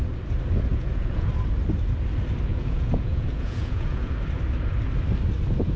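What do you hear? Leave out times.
Wind buffeting the microphone of a camera carried on a moving bicycle, a constant low rumble, with road traffic.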